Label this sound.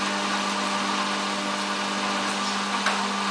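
washing machine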